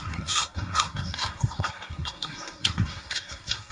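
Crispy fried potato-and-starch snack crunching, with irregular crackles over low thuds, as when it is bitten and chewed.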